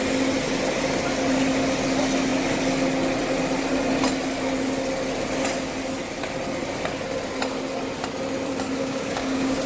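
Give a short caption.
Scooter engines running steadily, with about seven scattered sharp knocks of hammer blows on the shop window.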